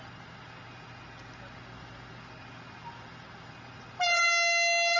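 A Philippine National Railways train standing at the platform with its engine running steadily. About four seconds in, one loud horn blast on a single high note lasts about a second and cuts off sharply.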